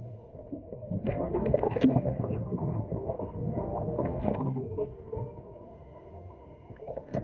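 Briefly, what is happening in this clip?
Scuba diver breathing through a regulator underwater.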